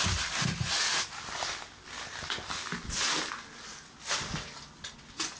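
Footsteps on a rubble-strewn concrete floor: a handful of irregular steps and scrapes, the heaviest about half a second and half a second in.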